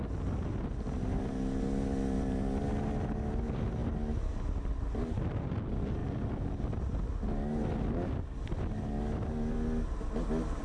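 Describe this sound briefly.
Off-road motorcycle engine pulling hard along a dirt trail.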